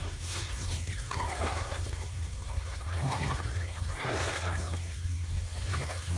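Footsteps wading through shallow water in a flooded rice paddy: water sloshing and rice stalks swishing against legs in repeated swishes, over a steady low rumble.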